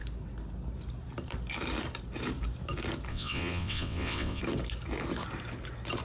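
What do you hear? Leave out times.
Chocolate granola clusters in yogurt crunching.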